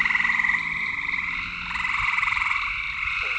Downe, NJ, USA - bear swamp frogs
several frog species call from a roadside bog